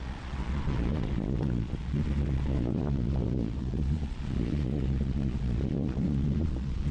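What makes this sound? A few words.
wind noise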